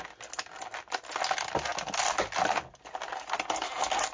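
Thin clear plastic blister tray crinkling and crackling in the hands, with quick irregular crackles, as an accessory is pressed out of its moulded slot.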